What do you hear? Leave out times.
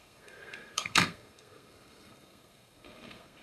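Light clicks and taps of LEGO plastic pieces.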